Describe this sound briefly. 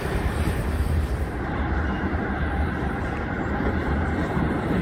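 Freight train cars rolling past on the rails.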